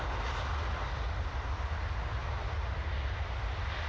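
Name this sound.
jet engine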